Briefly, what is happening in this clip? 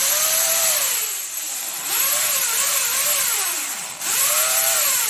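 Corded electric drill boring into a wall.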